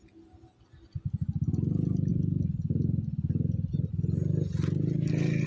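Small motorcycle engine running close by: it comes in about half a second in, swells over the next half second and then runs steadily with an even, fast low pulse.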